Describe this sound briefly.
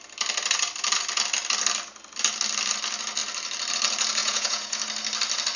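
Bowl gouge cutting the face of an end-grain cherry bowl blank spinning on a wood lathe.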